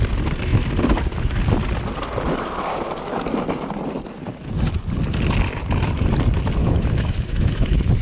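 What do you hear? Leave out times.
Wind buffeting the microphone of a camera on a Trek mountain bike riding fast downhill over muddy singletrack, mixed with tyre noise on dirt and frequent knocks and rattles from the bike over roots and rocks.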